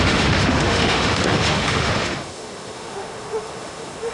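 A dense low rumble with scattered crackles, like distant battle noise, cuts off about two and a half seconds in. It gives way to a quiet rural background with a few short, low hooting bird calls.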